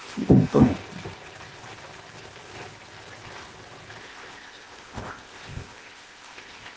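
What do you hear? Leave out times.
Ackee and saltfish finishing in a frying pan: a steady sizzle, with scattered clinks and scrapes as a utensil turns the food in the pan.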